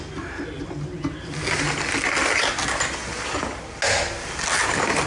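Small clicks and scraping of a hand screwdriver turning a screw into a wooden cabinet frame, with one sharp knock about three and a half seconds in and a few lighter clicks after it.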